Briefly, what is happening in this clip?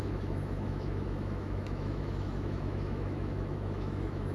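Steady low machine hum with a faint hiss underneath, unchanging.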